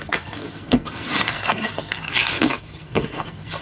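Cardboard packaging of a thermal label printer being handled and opened: rustling and scraping of the box and its foam insert, broken by several sharp clicks and knocks against the cardboard, the loudest near the end.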